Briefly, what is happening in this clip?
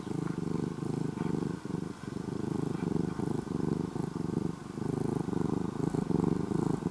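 An orange-and-white domestic cat purring steadily, very close to the microphone.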